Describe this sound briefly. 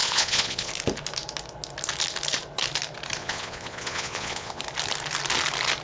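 Clear plastic packaging bags crinkling and rustling as they are handled and opened, in near-continuous bursts with a couple of brief lulls.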